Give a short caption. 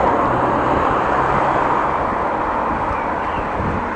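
Street traffic heard from a moving bicycle.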